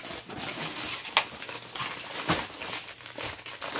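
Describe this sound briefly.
Clear plastic wrapping on a rolled diamond-painting canvas crinkling as it is handled, with a few sharper rustles.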